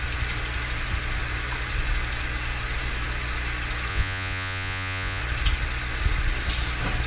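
Steady low background hum under an even hiss, with a few faint low bumps.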